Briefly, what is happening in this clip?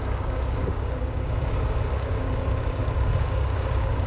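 Fordson Model N's 4.4-litre four-cylinder petrol/TVO engine running steadily under load as it pulls a two-furrow trailed plough.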